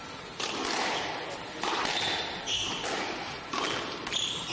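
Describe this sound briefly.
Squash rally.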